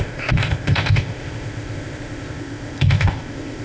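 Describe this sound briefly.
Typing on a computer keyboard, in scattered keystrokes.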